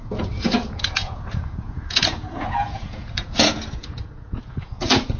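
Sharp metallic clanks and knocks, about five spread over several seconds, some ringing briefly: metal tongs striking and working the steel firebox of an Oklahoma Joe's offset smoker as split wood is loaded into it.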